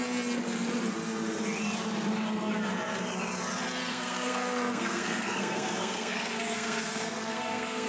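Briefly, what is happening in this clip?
Several four-cylinder dirt-track race cars' engines running around the oval, overlapping, their pitch rising and falling as they accelerate, lift off and pass.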